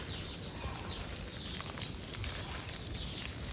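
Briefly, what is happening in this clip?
Christmas Island red crabs scuttling over gravel and dry leaf litter, a scatter of small clicks and rustles, over a steady high-pitched drone of forest insects.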